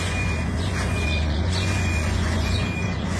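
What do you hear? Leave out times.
Small birds chirping over a steady low engine rumble.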